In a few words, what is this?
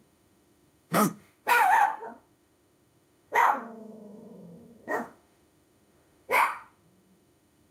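dog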